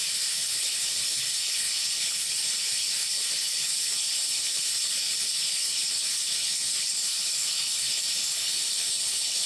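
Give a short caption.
Oxygen and MAP-Pro fuel torch burning with a steady, even hiss of the flame and gas flow.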